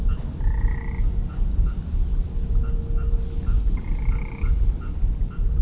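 Frogs croaking: short calls repeating about three times a second, with two longer calls about a second in and about four seconds in, over a steady low rumble.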